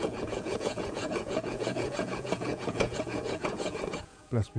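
A metal spoon scraping and stirring chopped peanuts around a frying pan in quick, even strokes, several a second, as the peanuts toast. The stirring stops about four seconds in.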